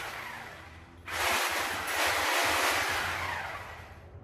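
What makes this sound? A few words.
hiss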